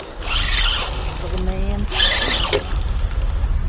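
Spinning reel being cranked against a hooked pike, under a steady low rumble from wind and handling on a chest-mounted camera, with a faint voice in the background.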